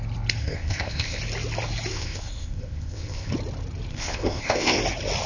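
Spinning reel being worked against a big lake sturgeon, with water noise over a steady low hum and a louder rough stretch about four and a half seconds in.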